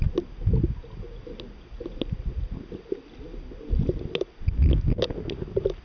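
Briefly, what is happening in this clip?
Muffled, bass-heavy water rumble and sloshing heard through a submerged camera's waterproof housing, swelling and fading, with scattered sharp knocks and clicks.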